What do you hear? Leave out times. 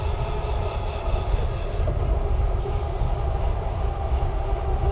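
A vehicle running steadily: a continuous low rumble with a constant hum at two pitches.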